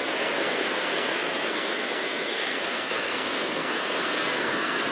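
Steady rush of surf breaking on a sandy beach, mixed with wind noise on the microphone.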